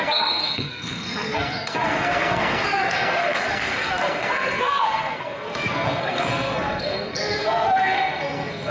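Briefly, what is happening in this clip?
Basketball dribbling on a hardwood gym floor amid players' and spectators' shouts, echoing in a large hall.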